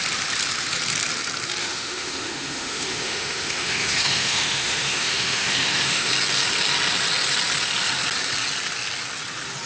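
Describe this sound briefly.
Vintage Märklin H0 model trains running on tinplate M-track: a steady metallic rattle of the wheels on the track with a faint motor hum.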